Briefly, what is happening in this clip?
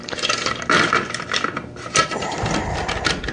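A plastic toy-train hopper car handled and set onto metal three-rail track: scattered clicks and light clatter of its wheels and trucks against the rails.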